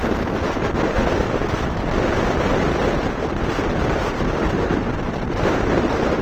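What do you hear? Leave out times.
Wind buffeting the microphone of a bike-mounted mini keychain camera as the bicycle rides at race speed: a loud, steady rushing noise.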